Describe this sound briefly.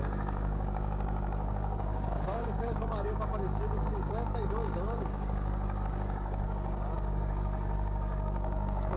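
Steady low drone of a vehicle's engine, heard from inside the cab while driving. Over it a voice sings a long, wavering tune with no clear words.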